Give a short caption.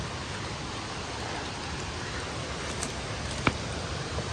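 Steady rushing outdoor noise under a hiker's footsteps on dry forest litter and deadfall.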